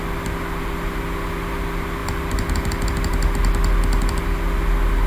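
Computer keyboard keys clicking in a quick run of keystrokes from about one and a half to four seconds in, with a couple of single clicks earlier, over a steady low electrical hum.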